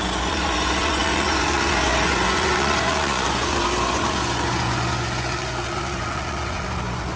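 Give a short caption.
Kubota tractor's diesel engine running steadily as it drives and tills through a flooded, muddy rice paddy.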